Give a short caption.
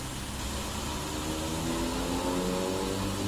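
Pork steaks sizzling between the plates of a Tefal Optigril Plus contact grill: a steady hiss.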